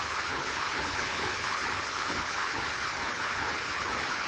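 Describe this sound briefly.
Wood-fired Finnish Hv3 steam locomotive under way, with a steady loud hiss of steam over a fast, even beat of exhaust and running gear.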